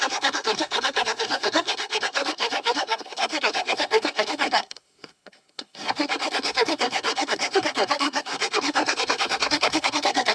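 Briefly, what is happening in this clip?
Boker Tech Tool Carbon 4 multitool's folding saw blade cutting through a wooden board by hand, in rapid, even back-and-forth strokes.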